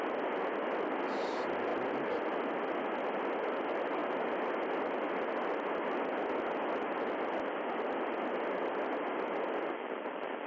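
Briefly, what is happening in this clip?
FM static from an Icom IC-9700 tuned to a satellite's FM downlink with the squelch open.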